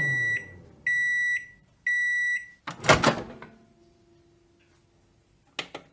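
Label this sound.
microwave oven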